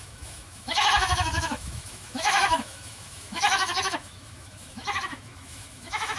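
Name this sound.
goat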